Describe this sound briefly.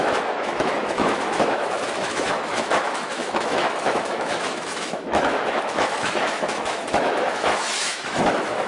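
Fireworks crackling and popping densely and without a break, many sharp bangs overlapping.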